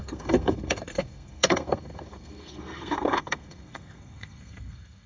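A series of light metallic clinks and knocks from tools or metal parts being handled, most of them in the first two seconds, then a short rustle about three seconds in before it quietens.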